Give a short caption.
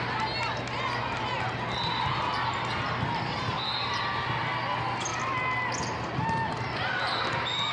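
Indoor volleyball play in a busy sports hall: sneakers squeaking on the court, sharp knocks of the ball being hit, and many voices in the background over a steady low hum.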